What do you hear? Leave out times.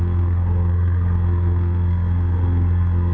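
Cessna F150L's four-cylinder Continental O-200 engine and propeller running steadily in flight, a constant low drone with no change in power.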